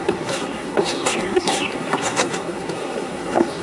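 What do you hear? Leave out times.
Honey bees buzzing in a steady hum around an open hive, with scattered sharp clicks and scrapes of a metal hive tool against the wooden box and frames as burr comb is cleaned out.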